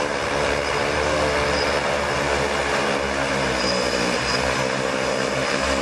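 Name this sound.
multicopter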